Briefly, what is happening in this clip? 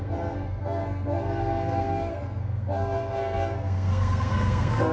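Diesel locomotive's multi-chime air horn blowing several long blasts over the rumble of the engine and train.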